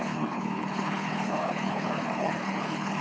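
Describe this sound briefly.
Walk-behind 3-in-1 sweeper's 6.5 hp single-cylinder petrol engine running steadily at a constant speed while its rotating brush sweeps loose soil across concrete.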